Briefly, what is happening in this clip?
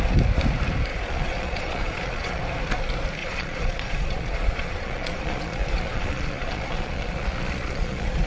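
Wind buffeting the microphone while riding a bicycle, a low, uneven rumble with tyre noise underneath.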